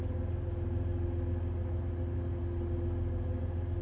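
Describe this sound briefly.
TransPennine Express Class 185 diesel multiple unit idling at the platform: a steady low diesel rumble with a constant hum over it.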